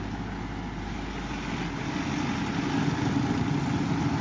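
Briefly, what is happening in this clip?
Heavy construction machinery engine running steadily.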